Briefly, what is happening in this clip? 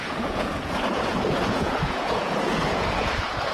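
Small sea waves breaking and washing up a pebble beach.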